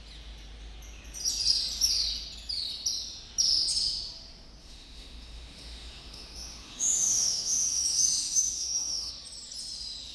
Tikamgarh, Madhya Pradesh, Inde - Birds ballet
Inside the King's cenotaph, one can hear a ballet of birds coming in and out.
Uttar Pradesh, India